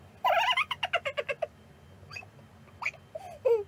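A woman's high-pitched wordless squeals and hums: a wavering cry about half a second in, then a few short cries, the last one falling in pitch.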